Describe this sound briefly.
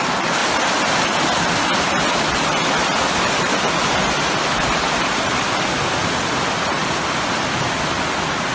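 Rushing water: a fast, rocky stream running steadily over stones.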